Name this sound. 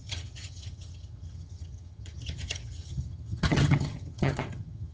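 paper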